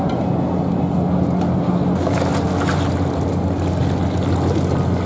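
Water and freshwater crabs poured from an aluminium basin into a plastic colander, splashing, starting about halfway through. A steady low hum runs underneath.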